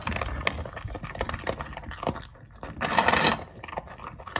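A Pembroke Welsh corgi crunching large, hard ring-shaped dry kibble from a steel bowl: a run of irregular crunches and clicks, with a louder noisy stretch about three seconds in.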